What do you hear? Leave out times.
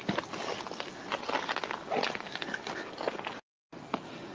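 Squeaker inside a plush dog toy squeezed by a Labrador's jaws.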